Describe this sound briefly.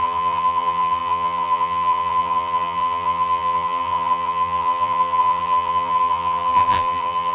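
A steady 1 kHz test tone from the CB radio's receiver as it demodulates the signal generator's test signal while its IF coils are being peaked. A faint low pulsing hum runs underneath, and there are a few faint clicks.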